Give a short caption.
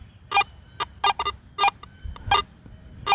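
Garrett AT Pro metal detector sounding a dozen or so short, broken beeps at uneven intervals as its coil passes over a steel nut. The erratic, jumpy response shows the detector struggling to settle on a ferrous target in Pro mode.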